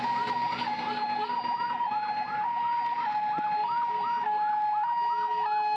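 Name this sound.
siren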